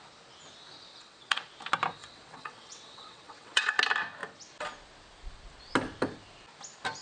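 Metal parts clanking and scraping as the hold-down rod and sheet-metal fuel tank are taken off an old single-cylinder diesel engine. There are several sharp knocks, some ringing briefly, with the thickest cluster about three and a half seconds in and another near the end.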